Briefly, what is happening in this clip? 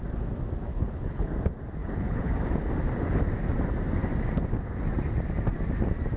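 Wind buffeting a microphone mounted on the hood of an off-road vehicle driving down a dirt road, over the low rumble of the vehicle. The noise is steady and dense.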